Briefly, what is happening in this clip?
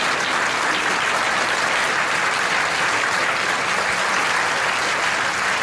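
A concert audience applauding steadily after a live piano encore.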